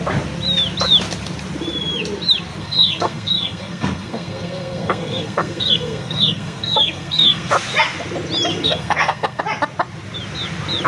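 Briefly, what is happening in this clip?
Chickens pecking at grain on concrete.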